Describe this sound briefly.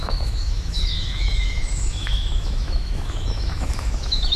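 Wild birds singing and chirping, with many short high notes throughout.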